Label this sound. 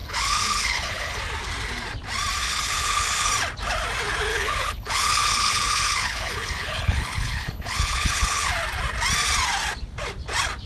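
toy motor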